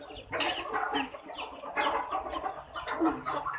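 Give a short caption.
Chickens clucking faintly, a scattered run of short calls.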